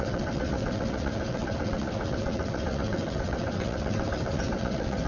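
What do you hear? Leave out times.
A blacksmith's self-contained pneumatic power hammer running at idle with a steady mechanical chugging.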